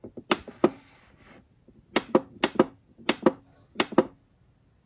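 Plastic buttons on a Casio G-Shock wall clock being pressed while setting it, giving sharp clicks that come mostly in close pairs, about five pairs in all.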